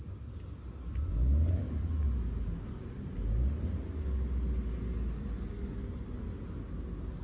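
Traffic rumbling on a busy city street, swelling louder twice, about a second in and again about three seconds in, as vehicles pull away.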